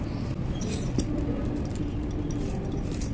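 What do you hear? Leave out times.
Stiff plastic craft-wire strands being handled and pulled into box knots: faint rustling with scattered light clicks and ticks as the strands rub and knock together.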